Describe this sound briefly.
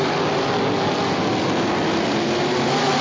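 A field of dirt-track race cars running laps together, engines revving up and easing off as they go round, their pitch rising and falling in waves.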